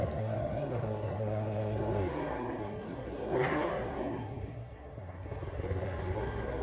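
MotoGP racing motorcycles running on the starting grid, with one bike riding close past about three and a half seconds in, its engine note sweeping in pitch as it goes by.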